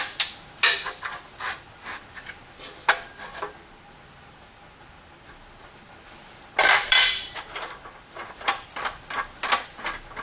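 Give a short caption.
Steel parts, magnetized spacers and clamps being set down and shifted on a steel fixture welding table: scattered metallic clicks and clanks. A few louder clanks ring briefly.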